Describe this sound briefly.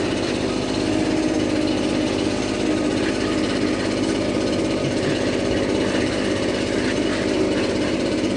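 Leaf blower running steadily at an even pitch and level.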